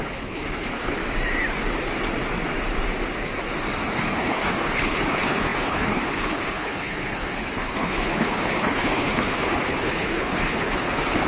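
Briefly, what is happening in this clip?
Small waves breaking and washing over a pebbly lakeshore in a steady surf noise.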